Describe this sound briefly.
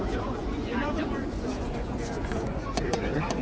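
Vintage R1-9 subway cars running through the tunnel into a station: a steady low rumble of wheels on rail.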